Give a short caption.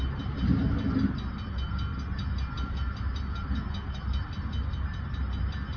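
A Budd Rail Diesel Car's air horn sounding the grade-crossing signal as the railcar approaches.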